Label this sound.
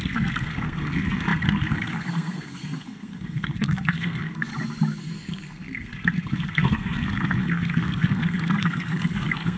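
scuba bubbles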